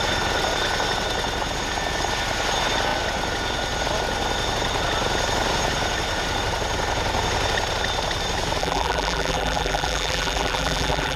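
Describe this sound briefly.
Boeing CH-47F Chinook helicopter running on the ground with its twin rotors turning: a steady rushing rotor noise under a constant high turbine whine from its two T55 turboshaft engines.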